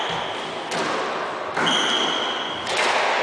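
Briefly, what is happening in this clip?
Squash rally.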